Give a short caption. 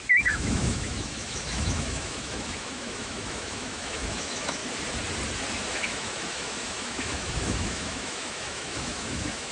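Steady outdoor hiss with low rumbling gusts, with a few short, high bird chirps.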